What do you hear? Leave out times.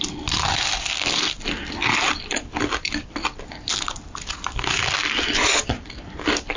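Close-miked chewing and crunching of a flaky custard cruffin, its crisp laminated pastry crackling between the teeth, with several louder bursts of crunching as fresh bites are taken.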